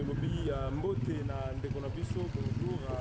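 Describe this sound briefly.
A man talking over a motorcycle engine running close by, a steady low rumble under his voice.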